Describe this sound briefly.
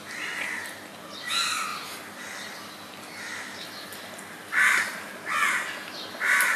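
A crow cawing.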